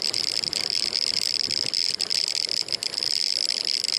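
Steady, high-pitched insect chorus, with a few faint clicks.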